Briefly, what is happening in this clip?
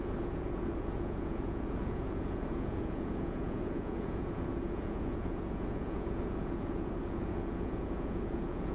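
Detroit Diesel Series 50 engine of a 2001 Nova Bus RTS transit bus heard from inside the bus, running at a steady drone with one strong held tone and no change in pitch or level.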